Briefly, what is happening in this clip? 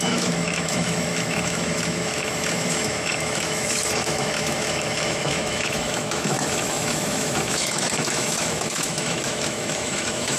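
Samsung CLX-3175FNK colour laser printer running a print job: a steady mechanical whirring with frequent clicks.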